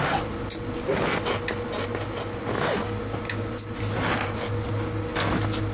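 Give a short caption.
A homemade 2 kV surge tester firing transients into a multimeter.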